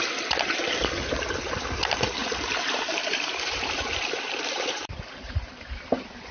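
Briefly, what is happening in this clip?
Shallow stream water trickling over a stony bed.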